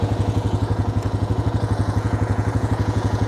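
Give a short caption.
Four-wheeler (ATV) engine running steadily at idle.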